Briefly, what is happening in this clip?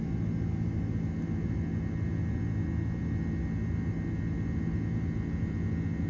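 Cabin noise of an Airbus A330-300 climbing after takeoff, heard from a window seat by the engine: the jet engines give a loud, steady drone with humming tones.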